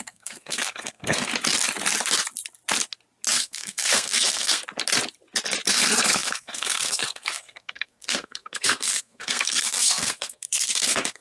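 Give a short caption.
Paper wrapping and plastic tape being cut and torn off a cardboard shipping box.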